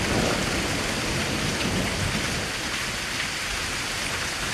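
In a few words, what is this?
thunderstorm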